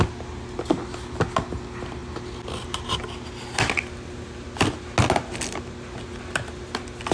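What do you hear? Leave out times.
Cardboard and paperboard packaging being handled and opened: scattered taps, knocks and scrapes of box flaps.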